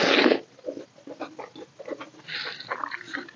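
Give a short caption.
Close-miked chewing of a hand-fed mouthful of chicken biryani, with wet lip smacks and sharp mouth clicks.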